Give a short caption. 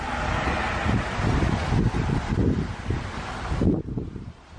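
Wind buffeting a phone microphone outdoors.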